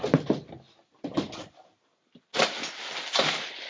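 Packaging being handled: a few short rustles, then, for the last second and a half, a steady scraping rustle as a large cardboard shoebox is pulled out through bubble wrap from a bigger carton.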